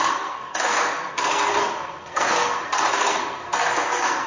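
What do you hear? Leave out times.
Air hose being pulled off a retractable hose reel in quick repeated tugs.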